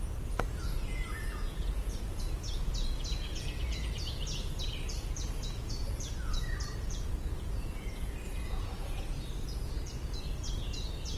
Birds chirping on a lazy spring afternoon, at this natural getaway from the small city of Dessau. Recorded on Roland R-05.